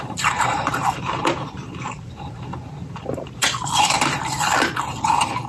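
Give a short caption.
Close-miked chewing of freezer frost ice: irregular crisp crunches, thick at times, with brief lulls between mouthfuls.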